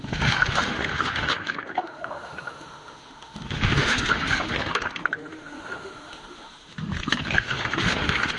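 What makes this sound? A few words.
scuba bubbles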